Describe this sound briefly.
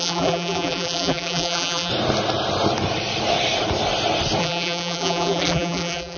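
Bissell Helix vacuum running with its crevice tool on a car's carpet floor mat, a steady loud suction hiss that swells and dips as the nozzle presses on and lifts off the carpet. A few sharp clicks of debris being sucked up the hose.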